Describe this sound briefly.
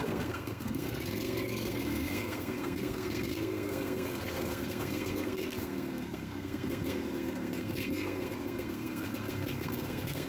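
Dirt-bike engine running and being ridden, its pitch rising and falling as the throttle opens and closes, with frequent clattering knocks from the bike over rough ground.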